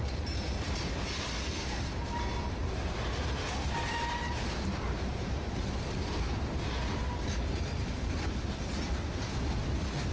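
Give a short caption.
Freight cars of a CSX train rolling slowly past at close range as the train takes a siding through a turnout: a steady low rumble with wheels clacking over rail joints.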